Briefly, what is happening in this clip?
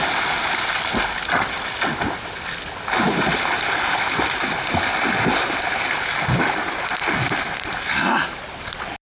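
Swimmers splashing and thrashing in open water.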